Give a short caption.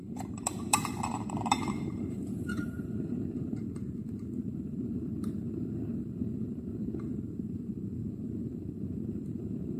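Metal forceps clicking and scraping against a glass Petri dish while agar is cut out to make a ditch.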